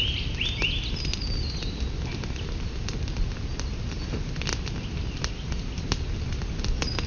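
Newly lit fire of paperbark and palm-fibre tinder with small dry twigs on top, crackling with scattered sharp pops.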